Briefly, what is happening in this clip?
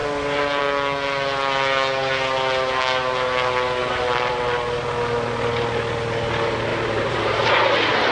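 The Screaming Sasquatch, a Taperwing Waco biplane with a radial piston engine and a jet engine mounted underneath, flying aerobatics overhead.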